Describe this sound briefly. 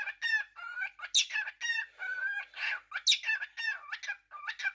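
Cockatiel calling almost nonstop in rapid strings of short, chattering calls.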